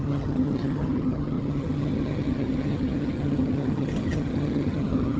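Steady low outdoor rumble with no clear single source, and a few faint clicks about four seconds in.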